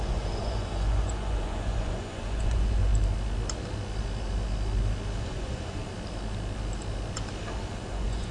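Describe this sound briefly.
Steady low hum of background noise, with a few faint, scattered computer mouse clicks.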